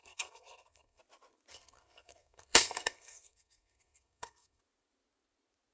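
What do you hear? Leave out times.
DVD discs being handled and pressed onto the hubs of clear plastic trays in a cardboard digipak: scattered sharp plastic clicks and clatter.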